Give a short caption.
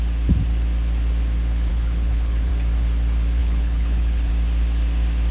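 Steady low electrical hum with a faint hiss, the recording's background noise.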